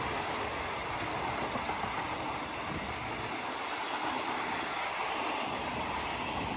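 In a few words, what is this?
passenger train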